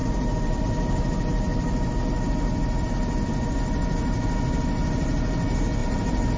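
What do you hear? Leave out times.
Helicopter cabin noise.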